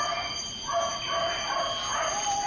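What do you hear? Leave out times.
A pack of hunting dogs barking and yelping in rapid, overlapping calls.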